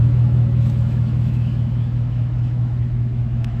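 2015 Ford F-250's 6.2-litre gas V8 idling, a steady low drone, with a faint click near the end.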